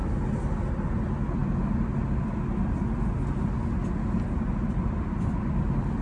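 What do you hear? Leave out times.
Steady cabin noise inside an Airbus A380: a constant low rumble and air hiss.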